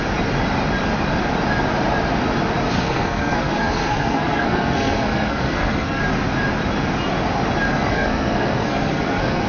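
Blast furnace running with a loud, steady rushing noise, with a few faint ticks about two and a half to four and a half seconds in.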